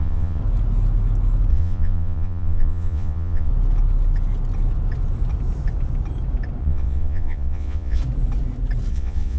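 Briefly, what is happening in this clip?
Steady low engine drone and road noise inside a moving Ford Super Duty pickup's cab.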